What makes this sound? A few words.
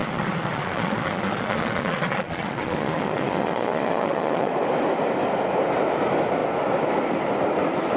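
steam train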